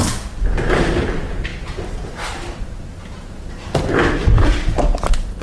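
A cardboard shipping case being handled and moved: scattered knocks and scrapes, with a heavier thump about four and a half seconds in.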